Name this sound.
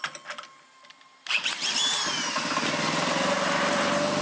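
small engine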